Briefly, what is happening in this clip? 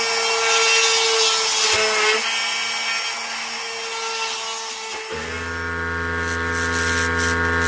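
A small handheld electric drill whines steadily as it bores starter holes through a thin wood blank.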